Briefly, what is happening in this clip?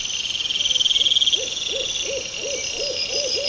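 Night insects calling.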